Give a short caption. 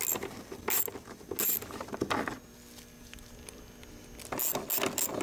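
Hand socket ratchet clicking as it turns out the radiator shroud's small bolts, in several spells of rapid clicks with short pauses between.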